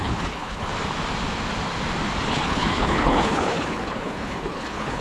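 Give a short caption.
Steady rushing of wind and surf at the seashore, with wind buffeting the microphone.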